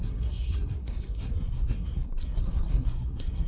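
Car driving, heard from inside the cabin: a steady low road and engine rumble with irregular light rattles and clicks.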